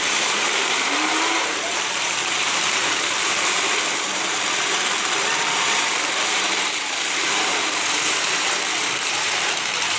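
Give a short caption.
Many demolition derby car engines revving together in a dense wall of engine noise, their pitch rising and falling, with a few sharp bangs of cars colliding.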